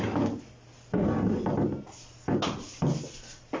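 A sharp thump about a second in, then a few lighter knocks, as a painted lion figure is handled and lifted off a work table.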